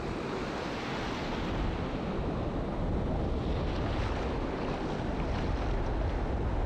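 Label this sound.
ocean surf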